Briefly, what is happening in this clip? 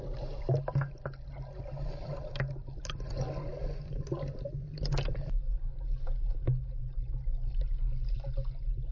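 Water sloshing and gurgling close to the microphone, with scattered sharp splashes over a steady low rumble.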